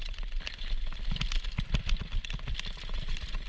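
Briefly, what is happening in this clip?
Mountain bike clattering and rattling as it runs fast downhill over rough, snowy cobbles and stony trail: a dense run of small knocks, over a steady low rumble of wind on the action camera.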